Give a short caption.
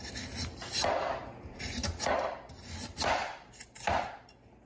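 Kitchen food-preparation sounds: scattered sharp knocks and clatters of ceramic plates and raw food on a countertop, with quiet stretches between.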